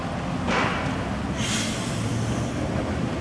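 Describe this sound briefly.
Sapporo streetcar running past on its rails, a low rumble of motor and wheels that grows louder.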